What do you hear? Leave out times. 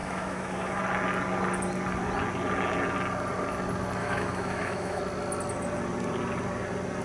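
Light helicopter flying overhead: the steady drone of its engine and two-bladed rotor, swelling and easing slightly as it moves across the sky.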